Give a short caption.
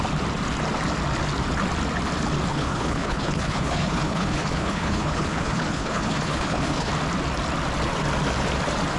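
Steady rushing of water pouring out of an outlet pipe into a river, churning at the surface.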